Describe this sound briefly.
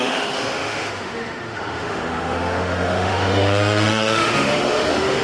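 Two kids' racing kart engines accelerating and easing off around a tight course, the pitch climbing in repeated rising sweeps and dropping back between them. The sound swells as the karts come near and fades as they move away.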